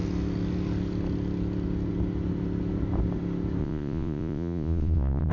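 Motorcycle engine running at steady revs while riding, an even hum at one constant pitch. Wind buffeting on the microphone comes back about four and a half seconds in.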